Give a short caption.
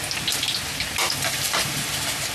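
Khajoor dough pieces deep-frying in oil in a wok over a wood fire, a steady sizzle, with sharp clinks and scrapes of a metal ladle against the wok now and then.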